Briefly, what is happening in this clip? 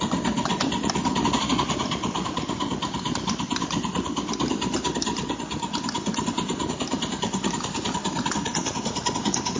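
Allen 2-6-0 Mogul live steam locomotive in 7½-inch gauge running along the track, heard close behind it: a steady, rapid chuffing and the rumble of its running gear, with a faint steady tone underneath.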